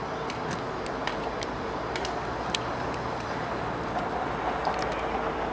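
Steady outdoor rumble and hiss with a dozen or so sharp clicks scattered through it, and faint distant voices about three and a half to four and a half seconds in.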